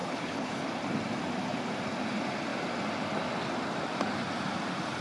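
Steady outdoor background noise of passing road traffic, with a faint tick about three and a half seconds in.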